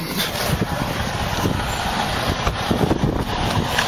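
Rumbling road and wind noise from inside a car moving on a snowy road, with irregular low thumps and wind buffeting the phone's microphone.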